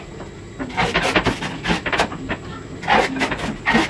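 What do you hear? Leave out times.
Kitchen knife cutting through a banana stem on a wooden chopping board: irregular crisp snaps and knocks as the blade goes through the fibrous layers and meets the board.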